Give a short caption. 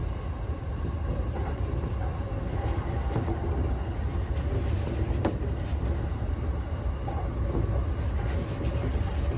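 Keihin-Tohoku line E233-1000 series electric commuter train running at speed, heard from inside the leading car: a steady low rumble of wheels on rail with a steady hum over it. A few sharp clicks as the wheels cross rail joints and points.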